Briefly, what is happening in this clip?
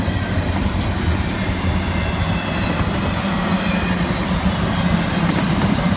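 Double-stack intermodal freight cars rolling past on steel wheels: a loud, steady rumble of wheels on rail.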